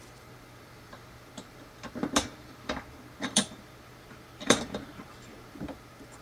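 A few sharp clicks and knocks of metal parts being handled: a small DC drill motor being fitted into the metal clamp collar of a mini drill press stand. The loudest knock comes about four and a half seconds in.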